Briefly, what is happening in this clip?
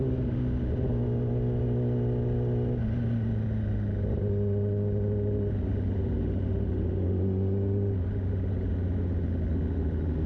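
Superbike engine heard from the rider's seat while cruising at low speed.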